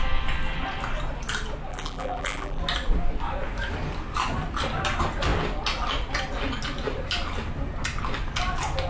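Fresh cucumber slices bitten and chewed close to the microphone: wet crunching and smacking mouth sounds, with a loud bite right at the start.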